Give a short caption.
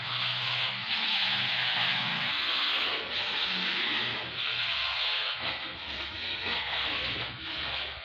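Notched steel trowel scraping steadily across the floor as it spreads self-levelling epoxy, a continuous rasping scrape that swells slightly with each sweep.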